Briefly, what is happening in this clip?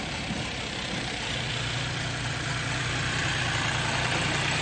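John Deere 5105 tractor's three-cylinder diesel engine running as the tractor pulls past close by with its trailer.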